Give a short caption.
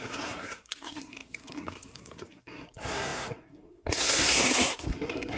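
Close-miked eating sounds: wet slurping of spicy ramyeon noodles and broth.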